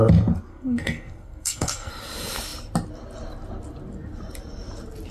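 Close-miked eating of spicy instant noodles: wet chewing and slurping, with scattered sharp smacks and clicks of lips and cutlery.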